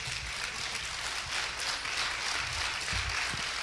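Congregation applauding, a steady patter of many hands clapping.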